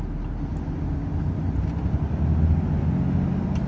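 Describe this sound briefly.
A Volvo FH 500 truck's six-cylinder diesel engine running under way, a steady low drone that climbs slightly in pitch and level after the midpoint.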